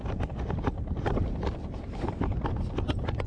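Wind buffeting the microphone in a steady low rumble, with many irregular light knocks and ticks.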